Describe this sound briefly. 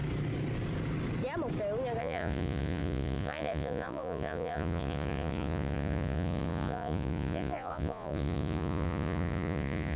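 A man's voice speaking in short, scattered phrases over a loud, constant low hum.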